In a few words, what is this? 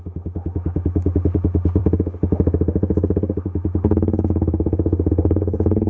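motorcycle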